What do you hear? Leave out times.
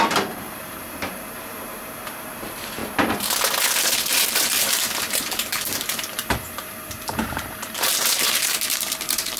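Scattered knocks and clatter of a frying pan being handled and tilted on a gas stove, with plastic packaging crinkling.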